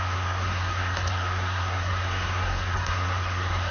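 A few faint computer mouse clicks, spread about a second or two apart, over a steady low electrical hum and a thin steady whine.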